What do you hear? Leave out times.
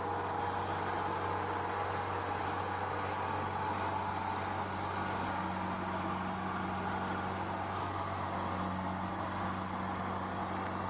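Kubota DC-70 Plus combine harvester running at a steady working pitch as it crawls on its tracks through the rice, harvesting. The engine hum is loud and even, with no revving.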